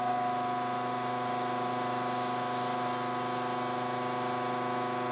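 Vertical machining center face milling carbon steel with a 60 mm face mill at 1,500 rpm and 5 mm depth of cut: a steady cutting tone made of several fixed pitches, over a hiss.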